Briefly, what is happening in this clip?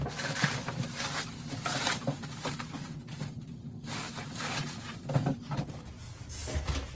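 Plastic stretch wrap being pulled and torn off a packaged unit, crinkling and crackling irregularly throughout.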